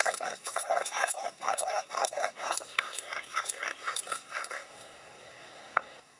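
A hand-held grinding stone rubbed back and forth over a flat stone slab (sil-nora), crushing ginger into paste. It makes rhythmic rasping strokes at about four a second, which stop about four and a half seconds in, followed by a single click.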